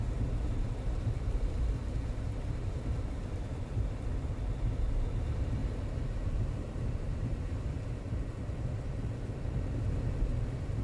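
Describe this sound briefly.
A car driving through heavy rain on a flooded road, heard from inside the cabin: a steady low rumble of engine and tyres under an even hiss of rain and water spray.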